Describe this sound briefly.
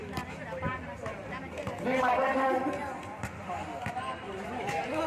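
A volleyball bounced a few times on a hard court surface, sharp separate thuds, as the server readies to serve, under the chatter of players' and spectators' voices.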